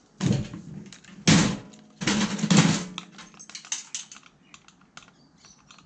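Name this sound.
power drill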